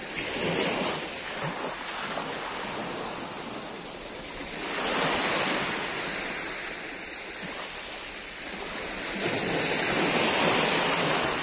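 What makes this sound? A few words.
waves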